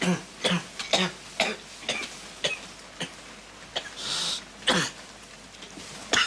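Repeated coughing: a run of short coughs about two to three a second, then a few single coughs spaced out with a breathy hiss between them.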